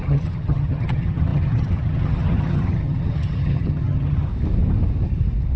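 Wind buffeting an action camera's microphone as a downhill mountain bike rolls fast along a dirt ridge trail, with tyre noise on the dirt underneath. A couple of sharp ticks stand out, about half a second in and again a few seconds later.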